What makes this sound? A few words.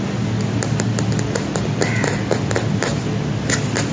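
kitten claws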